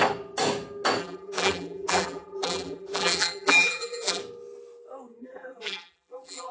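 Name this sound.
hammer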